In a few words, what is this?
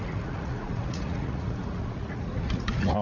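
pouring water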